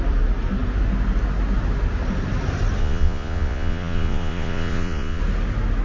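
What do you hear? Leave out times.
Street traffic: cars passing over a constant low rumble.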